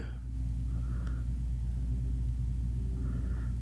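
A steady low hum, with two faint brief sounds, one about a second in and one near the end.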